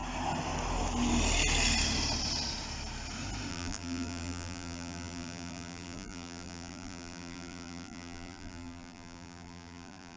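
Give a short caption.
Single-deck bus passing close by.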